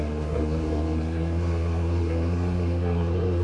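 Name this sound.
ATV engine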